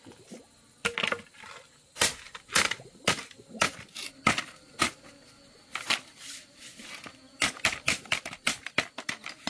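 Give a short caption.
Bamboo being split into strips with a machete: a run of sharp, irregular cracks and knocks.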